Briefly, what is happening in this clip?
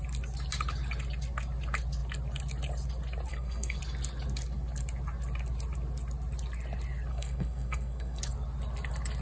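A feral cat eating shredded chicken from a plate: faint, irregular wet chewing and smacking clicks.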